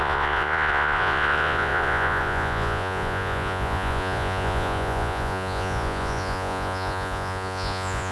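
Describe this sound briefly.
Passenger train behind a class 47 diesel locomotive rolling past, its coach wheels clicking rapidly over the rail joints.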